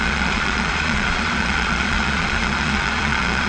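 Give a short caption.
Single-engine light airplane in flight: the piston engine and propeller drone steadily, with the rush of passing air, heard from a camera mounted outside the fuselage.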